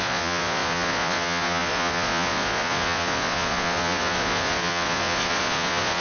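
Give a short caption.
Steady rain falling, an even hiss with a few slightly louder drops.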